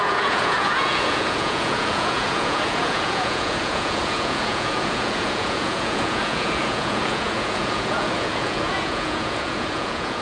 cologne, hauptbahnhof, gleis, ansagen - cologne, hauptbahnhof, gleis 7, ansage
soundmap: köln/ nrw
lautsprecheransage auf gleis 7, mittags
project: social ambiences/ listen to the people - in & outdoor nearfield